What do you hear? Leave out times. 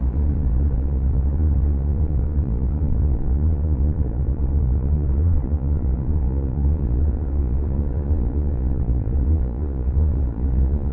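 Car driving at speed on an expressway: a steady low rumble of tyres and engine.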